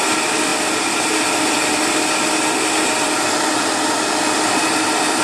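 Vitamix blender motor running steadily, blending a smoothie: an even whir with a steady hum.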